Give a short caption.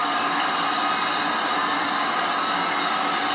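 Large arena crowd cheering and screaming in a steady, unbroken wall of noise.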